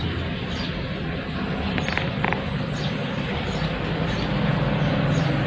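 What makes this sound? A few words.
ambience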